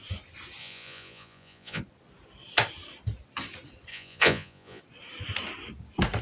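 Footsteps climbing carpeted stairs: irregular soft thuds and sharper knocks, about one a second, the sharpest about three and four and a half seconds in.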